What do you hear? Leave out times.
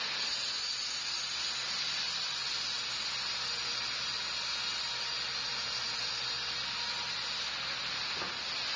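Sawmill band saw running and ripping a teak log into planks: a steady hiss.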